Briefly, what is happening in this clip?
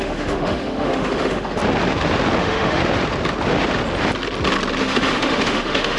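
Wind noise on the microphone over a Yamaha scooter's engine running, with frequent rattles and knocks as the scooter jolts over a rough, stony dirt track.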